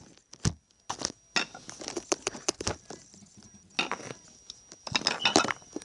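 Irregular clicking, clinking and scratchy rustling as felt-tip markers and paper are handled right by the microphone, with a denser run of clatter about five seconds in.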